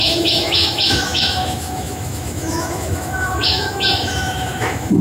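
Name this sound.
bird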